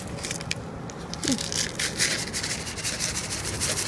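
Rustling and scraping with many small sharp clicks, busiest in the second half, with one short falling squeak about one and a half seconds in.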